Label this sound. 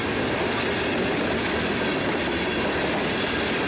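freight train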